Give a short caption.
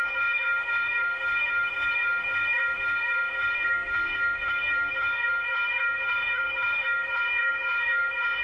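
A railroad crossing warning bell rings steadily at the flashing signals.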